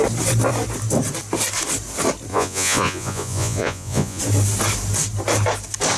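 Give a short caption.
Wooden beehive frame parts and hive boxes knocking and clattering as they are taken out of a cardboard box and stacked on a table, with cardboard rustling between the knocks.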